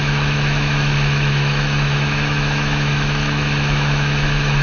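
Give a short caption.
A motor running steadily: a constant low hum with a few overtones and a layer of hiss, unchanging throughout.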